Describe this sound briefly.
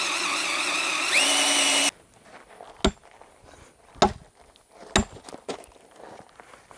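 Cordless drill running steadily under load as a large bit bores into a wooden timber.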